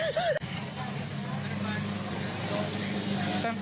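A brief burst of laughing voice, then a steady low outdoor background hum, like distant road traffic, running at an even level.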